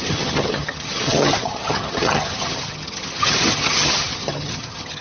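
A jacket sleeve rustling and rubbing close against the recording phone, in uneven swells, with a sharper knock a little over two seconds in.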